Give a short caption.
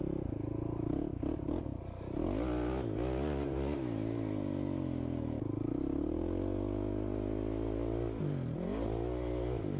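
Kawasaki KFX 450R quad's single-cylinder four-stroke engine running hard under throttle while riding.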